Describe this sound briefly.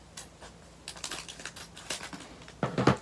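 The foil wrapper of an Elite Extra Edition baseball card pack being torn open and crinkled by hand. It makes a string of irregular crisp crackles.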